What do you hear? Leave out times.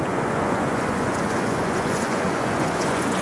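Steady rushing of Baltic sea surf washing onto a sandy beach, with faint scattered splashing crackles.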